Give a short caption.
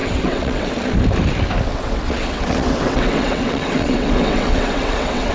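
Mountain bike riding along a dirt singletrack: tyres rolling on dirt and a steady mechanical rattle and hum from the bike.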